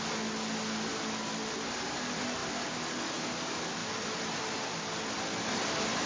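Artificial waterfall pouring down a wall into its pool: a loud, steady rush of falling water that swells briefly about five and a half seconds in.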